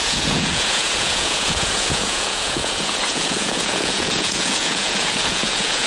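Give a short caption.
Wind rushing over the microphone, with rumbling and knocks from a mountain bike riding over rough ground.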